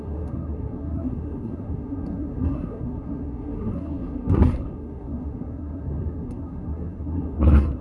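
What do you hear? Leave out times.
Steady road and engine noise inside a vehicle cruising at highway speed, a low rumble with a steady hum.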